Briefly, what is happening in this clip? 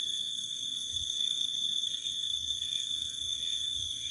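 A steady chorus of insects trilling in high continuous tones.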